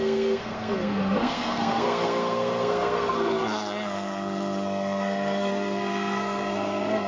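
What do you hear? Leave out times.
Race car engine revving high up a hill-climb course, its note held steady for stretches and stepping down in pitch a few times.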